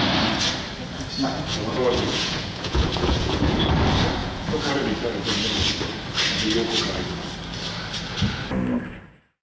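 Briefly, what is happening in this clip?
Judo throws landing on tatami mats.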